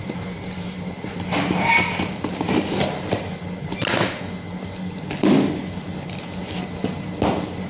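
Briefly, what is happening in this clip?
Cardboard parcel and its packing being handled and opened by hand: scattered clicks, crinkles and scrapes, with a few sharp knocks.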